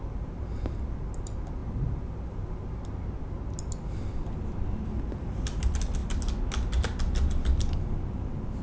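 Computer keyboard typing: a quick run of about fifteen keystrokes a little past the middle, after a few scattered clicks.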